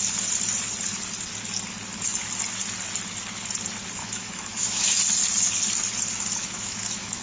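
Marinated cauliflower florets deep-frying in hot oil in a kadai: a steady sizzle that swells louder about two and five seconds in, as more pieces are dropped into the oil.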